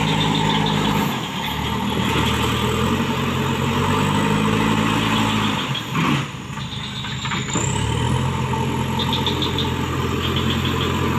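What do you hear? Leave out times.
Backhoe loader's diesel engine working under load as it grades soil with its front bucket.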